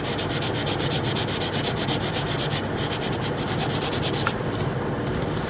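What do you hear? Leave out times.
Colored pencil shading lightly on drawing paper.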